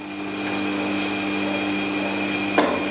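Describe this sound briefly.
Blacksmith's forge shop: a steady machine hum.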